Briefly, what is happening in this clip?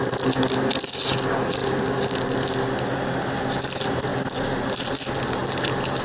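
Food preparation at a toast griddle: two clusters of short, crisp crackling noises over a steady low hum.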